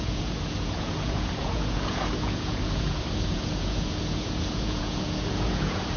Tide, Fishing port
Zoom H2n MS+XY
Tamsui District, New Taipei City, Taiwan, 18 July 2015